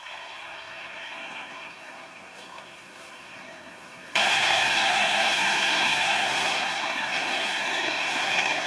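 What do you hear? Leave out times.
Kubota L4708 tractor's diesel engine running steadily as it pulls a disc harrow through the soil, its sound swelling and fading as it moves.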